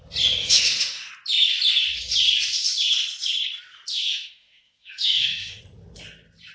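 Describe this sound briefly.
A flock of budgerigars chattering and chirping, a continuous jumble of quick overlapping high notes from many birds at once as they feed together. A few dull low thumps sound under the chatter.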